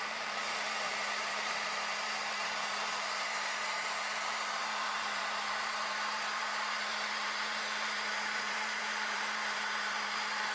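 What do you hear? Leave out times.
Hair dryer blowing steadily, a constant motor hum under the even noise of the air.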